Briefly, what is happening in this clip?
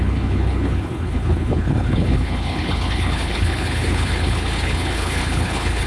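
Steady low drone of a boat's engine running, heard from on board.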